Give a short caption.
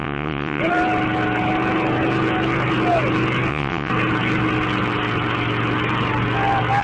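A mud-bog truck's engine running loud and steady under load with a dense wash of noise, mixed with crowd voices.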